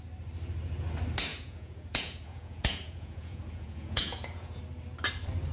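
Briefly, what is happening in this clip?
Hand hammer striking a steel punch held against sheet metal on a steel block: about seven sharp, ringing metallic blows at uneven intervals.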